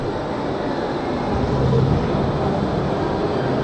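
Mack Rides spinning coaster car rolling slowly forward along the station track, a steady rumble with a low hum that swells about two seconds in.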